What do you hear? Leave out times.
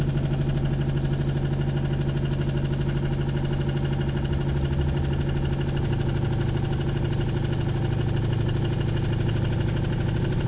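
Aquarium pump humming steadily, a low, even mechanical drone.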